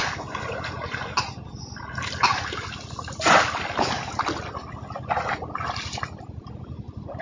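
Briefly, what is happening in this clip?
Shallow water splashing and sloshing in about five separate bursts.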